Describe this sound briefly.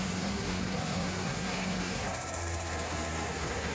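Turbocharged four-cylinder engine of a Peugeot 306 running at a steady speed on a dyno, with air rushing over it, heard as a constant low hum and a broad hiss.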